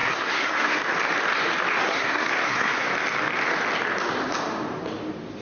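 Audience applauding a guest being welcomed to the stage, fading out a little under four and a half seconds in.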